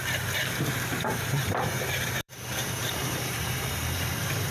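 Tap water running onto meat in a stainless-steel sink while a knife scrapes the singed skin of a piece of wild boar, with a few short scraping strokes in the first two seconds. The sound drops out for an instant about two and a half seconds in, then the water runs on steadily.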